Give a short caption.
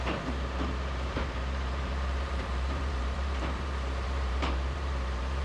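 Diesel engines of two compact track loaders, a Bobcat and an IHI CL35, running steadily under load.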